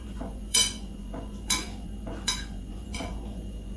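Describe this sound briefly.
Metal spoon and fork clinking and scraping against a ceramic plate of rice: about half a dozen sharp clinks.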